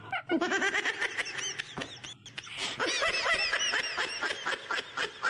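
People laughing in quick, high-pitched peals; the laughter starts about half a second in, breaks off briefly midway, then picks up again.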